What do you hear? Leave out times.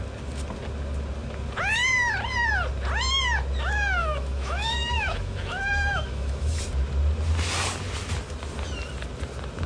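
Young kitten mewing: about fifteen short, high calls that rise and fall in pitch, coming in clusters, over a low steady rumble.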